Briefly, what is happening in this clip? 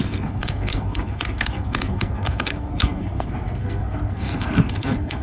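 Magazine pages riffled off the thumb along their freshly trimmed edge.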